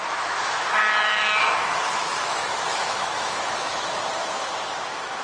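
Electric locomotive horn of an approaching PKP EP07 sounding one chord of several tones for about a second: the Rp1 'attention' warning signal. It sounds over a steady rushing noise.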